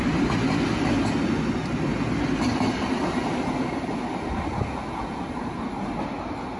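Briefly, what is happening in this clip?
Double-deck passenger train rolling along an underground station platform.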